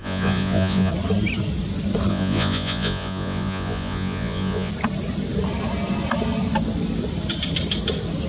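Steady, high-pitched chorus of insects droning in tropical forest, with a single sharp click a little past six seconds in.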